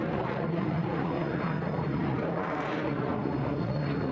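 Rolls-Royce Pegasus turbofan of an AV-8B Harrier II Plus jump jet running: a loud, steady jet roar with several high whining tones held above it.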